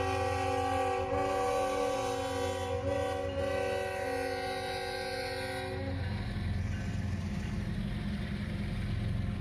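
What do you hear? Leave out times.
Diesel-electric freight locomotives, among them a Norfolk Southern SD70ACe, rumbling steadily as they pass.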